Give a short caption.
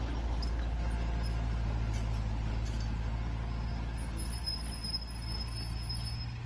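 Heavy diesel engine of a bulldozer running steadily with a deep drone, its pitch and load easing and building; a thin high whine comes and goes over it.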